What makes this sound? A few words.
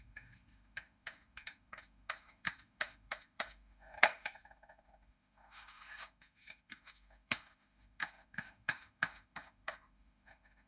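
spoon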